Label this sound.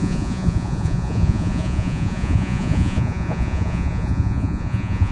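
car interior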